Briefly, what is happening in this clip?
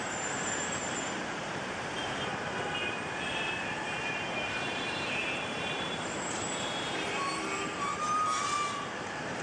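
Dense mixed city traffic of auto-rickshaws, buses, trucks and motorbikes: a steady din of engines and tyres.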